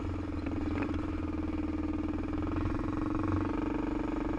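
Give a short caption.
2002 Honda TRX400EX ATV's single-cylinder four-stroke engine running under way, its pitch rising and falling with the throttle, with a few sharp knocks along the way.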